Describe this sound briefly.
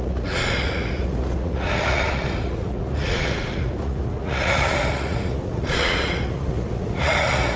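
Deep, forceful Wim Hof power breathing.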